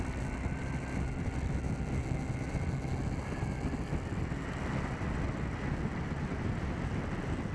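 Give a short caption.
Electric motor and propeller of a Slow Stick RC park-flyer, picked up by the plane's onboard keychain camera: a steady whine held at a few fixed pitches over rushing air noise.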